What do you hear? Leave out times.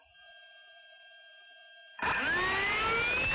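Model airplane motor and propeller, heard very loud through the onboard camera's microphone.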